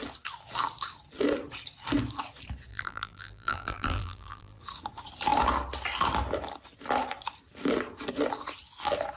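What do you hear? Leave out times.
Clay rolls being bitten and chewed close to the microphone.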